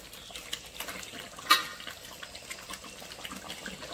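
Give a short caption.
Crab rendang simmering in a wok.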